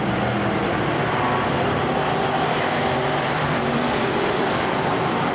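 A pack of dirt-track modified race cars running hard around the oval. Several engine notes overlap, rising and falling in pitch as the cars pass and go through the turns.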